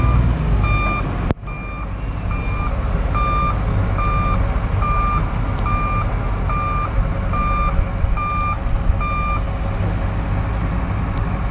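Dump truck's reversing alarm beeping about twice a second while it backs up, over the low rumble of diesel engines. The beeping stops near the end. There is one sharp click about a second in.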